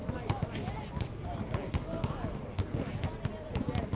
basketball crowd
busy basketball court